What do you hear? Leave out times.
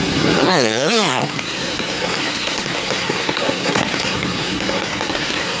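Steady rain falling after a hailstorm.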